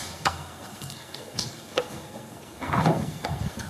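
A few scattered single handclaps as the audience's applause dies away, four sharp claps spread over the first two seconds, then a faint rustle about three seconds in.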